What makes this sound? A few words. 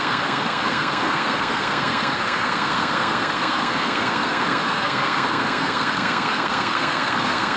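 stream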